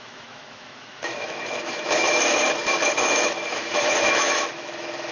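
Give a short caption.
Drill press driving a 2-inch hole saw through thick extruded aluminum flat bar: a steady rough cutting noise with a high ringing tone, with louder stretches.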